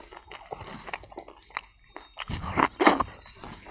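Close-miked mouth sounds of a man chewing food eaten by hand: soft wet clicks and smacks, then a few louder wet smacks about two and a half seconds in.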